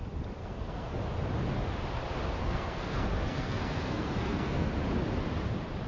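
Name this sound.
ocean surf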